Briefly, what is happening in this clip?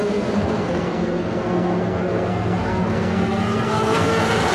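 Endurance race cars running past at speed.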